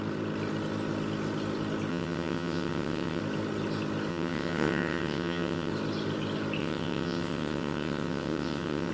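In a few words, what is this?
aquarium pump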